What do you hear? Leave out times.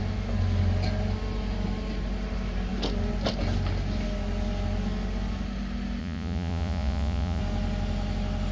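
Heavy earthmoving machinery running on diesel engines.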